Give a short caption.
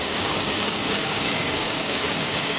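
CNC plasma cutter torch cutting thick steel plate, powered by a Huayuan plasma power source: a steady, loud hiss of the arc and compressed air.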